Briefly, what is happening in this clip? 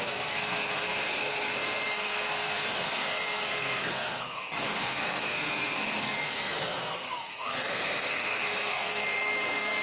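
Cheston 600-watt electric air blower running at full speed: a loud rush of air under a high motor whine.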